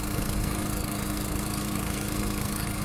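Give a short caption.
Small engine of a track-side rail-welding unit running steadily.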